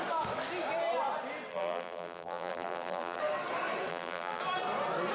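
Overlapping indistinct voices and chatter of many people echoing in a large sports hall, with one dull thump about half a second in.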